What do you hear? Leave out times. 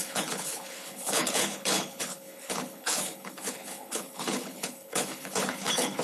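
Chapati dough being kneaded by hand in a plastic basin.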